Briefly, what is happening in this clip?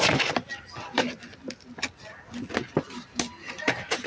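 Stiff plastic blister packaging being cut and pried open with a utility knife.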